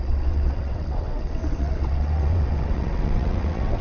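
1960 Chevrolet Corvette's 283 V8 running at low road speed, a steady low exhaust rumble heard from the driver's seat of the open car.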